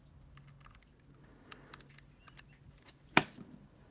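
Light scattered clicks and taps of a hand handling a click-wheel iPod and its 30-pin cable connector, with one sharp, much louder knock about three and a half seconds in as the iPod is put down on the desk.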